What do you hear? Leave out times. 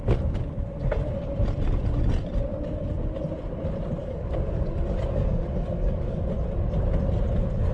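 Wind and road noise rushing over the microphone while riding a bicycle, with a steady whining hum underneath.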